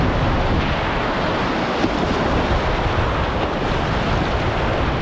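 Whitewater river rapid rushing and churning around a kayak's bow as it is paddled through, with wind buffeting the microphone.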